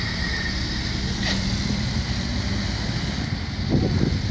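Ferrari sports car's engine running at low speed as the car drives slowly past close by.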